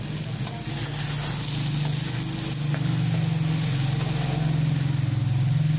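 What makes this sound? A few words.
engine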